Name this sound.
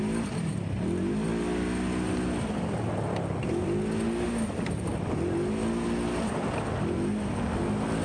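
UTV engine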